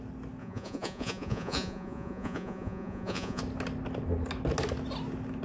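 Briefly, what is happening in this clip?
Hand-cranked circular knitting machine being turned.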